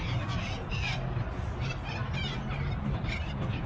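Several short bird calls, crow-like caws, spaced out over about four seconds above a low steady rumble.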